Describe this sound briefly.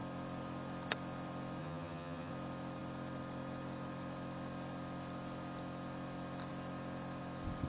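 Egg incubator running with a steady hum made of several fixed tones.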